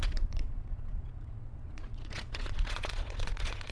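A foil snack pouch crinkling in the hands, with irregular crackles that grow denser about halfway through as the packet is torn open at one corner.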